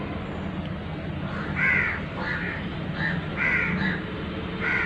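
A bird calling in short, repeated calls, about five of them starting about two seconds in, over a steady low hum.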